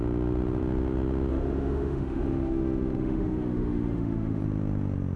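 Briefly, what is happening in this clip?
KTM Duke 200's single-cylinder four-stroke engine running under way.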